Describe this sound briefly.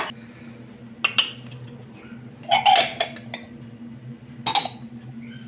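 Drinking glasses and ceramic mugs clinking and knocking together as they are lifted off and set down on a cabinet shelf, in many separate sharp clinks.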